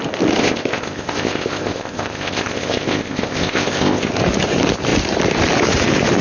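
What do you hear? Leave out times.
Rough, crackling handling noise of a camera microphone rubbed and jostled against clothing as it is carried, mixed with wind buffeting the microphone.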